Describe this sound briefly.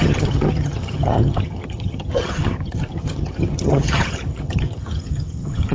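Water splashing and sloshing around a kayak in uneven bursts, with a few sharp knocks and some wind buffeting the microphone.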